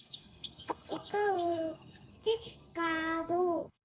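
A child's voice singing in long held notes, in three phrases, with a few short high bird chirps in the first second.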